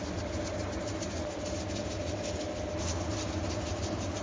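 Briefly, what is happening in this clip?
Salt shaken from a plastic iodized-salt canister over raw deboned chicken.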